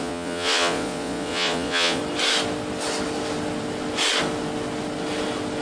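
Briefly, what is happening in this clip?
Custom Losi Micro crawler RC truck's small electric motor and gear train running in short throttle blips as it crawls over blocks: about ten brief, faint whirs.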